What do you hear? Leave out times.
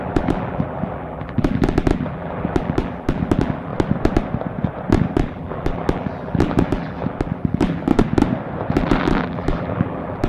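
Ground-launched firework batteries firing in quick succession.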